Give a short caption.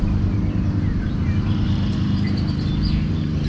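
A steady low engine hum that runs on without change, with short bird chirps scattered over it.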